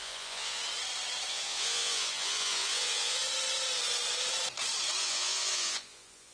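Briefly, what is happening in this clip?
Electric drill driving a paddle mixer through cement-based sealing adhesive in a plastic bucket, its pitch wavering as the load changes.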